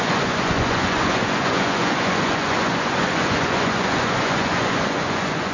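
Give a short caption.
A waterfall's white water rushing over stepped rock ledges, a steady, even roar of water.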